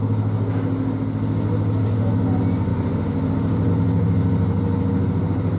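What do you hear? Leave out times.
Narrowboat's diesel engine running steadily at slow cruising speed, an even low throb.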